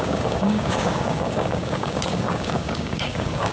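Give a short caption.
Soy-sauce braising liquid for jjimdak boiling hard in a pot, a steady bubbling hiss with a few sharp pops and clicks, as a wooden spoon stirs through the chicken pieces.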